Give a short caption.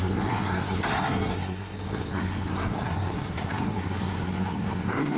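Engine running steadily.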